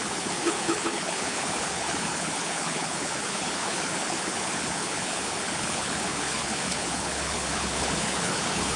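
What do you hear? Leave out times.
The Sapta Koshi River in flood at danger level, its turbulent floodwater rushing past the barrage with a steady, unbroken rush.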